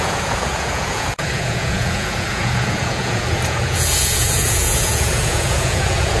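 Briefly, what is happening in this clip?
Busy wet city street in the rain: steady rain and traffic noise over the low hum of idling buses.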